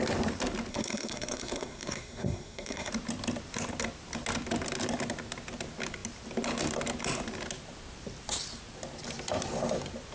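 Parts of a Legacy Collection Megazord and Dragonzord toy clicking and rattling as they are handled and snapped together. There is a knock just at the start and a sharp click about six and a half seconds in.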